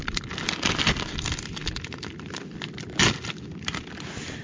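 Irregular clicks, crackles and crinkling of cooking over a charcoal fire, with one louder knock a little over three seconds in.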